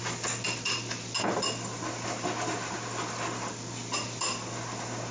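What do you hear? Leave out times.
Utensil clinking and scraping against a mixing bowl while ingredients are stirred.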